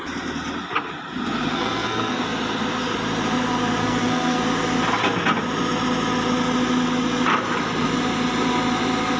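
Cat 320 GX excavator's diesel engine running steadily, getting louder about a second in, with a few sharp knocks along the way.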